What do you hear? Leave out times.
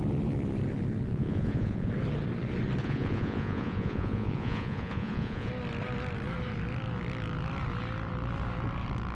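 Off-road sand rail and quad engines revving hard. Several engines overlap, their pitch rising and falling as they accelerate up the dune, over a steady din of other engines.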